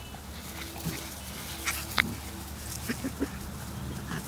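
Puppies play-wrestling, giving faint short vocal sounds, little growls and squeaks, with a few soft scuffling clicks.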